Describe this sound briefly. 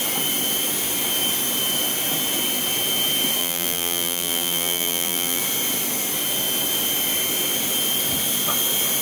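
Small electric remote-control toy helicopter flying, its motor and rotors giving a steady high-pitched whine that wavers slightly in pitch.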